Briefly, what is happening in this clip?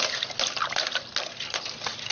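Thin ice on a basin of water cracking and clinking as it is broken: a quick run of sharp cracks that thins out.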